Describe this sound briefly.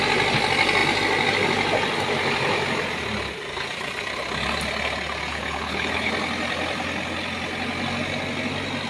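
Backhoe loader's diesel engine running under load as it works its front bucket through soil and gravel, the engine note dropping and rising several times. The scrape of stones in the bucket runs beneath it, with a few sharp clicks.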